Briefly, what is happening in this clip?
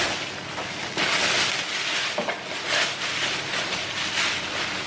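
Clear plastic packaging crinkling and rustling as it is cut open and pulled apart by hand: a continuous crackle with many sharper crinkles.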